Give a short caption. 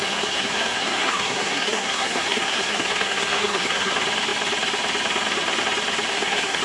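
Steady mechanical running with a fine rattle from an off-road Jeep being winched up a muddy track.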